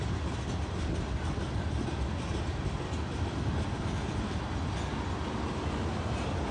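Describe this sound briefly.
Freight train of tank cars and covered hopper cars rolling past, a steady rumble and clatter of steel wheels on the rails.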